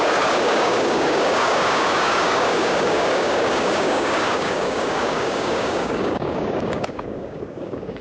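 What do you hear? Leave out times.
Freefall wind rushing over the skydiver's camera microphone after stepping off a hot air balloon: with no forward speed at exit.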